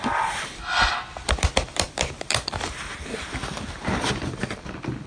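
A quick run of about six sharp plastic clicks in about a second, from a novelty 'easy' push button being handled, with faint rustling around them.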